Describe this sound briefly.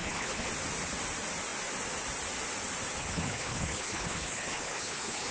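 Steady rush of a large, high waterfall, with a few brief low buffets of wind on the microphone.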